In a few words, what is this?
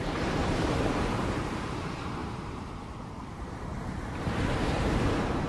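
waves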